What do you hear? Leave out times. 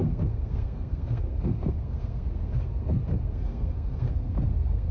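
Car cabin noise while driving on a snow-covered road: a steady low rumble.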